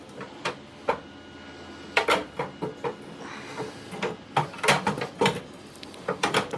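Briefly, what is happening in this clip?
Wire cooking rack of a pellet grill clanking and rattling against the grill's rack supports as it is angled in and set in place: a run of irregular metal knocks.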